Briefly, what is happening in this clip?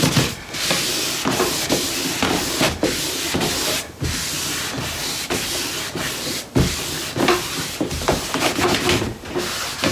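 A cloth rag rubbed hard back and forth over a waxed, painted wooden dresser panel, buffing liming wax to a satin sheen: a steady scrubbing hiss broken by short pauses between strokes.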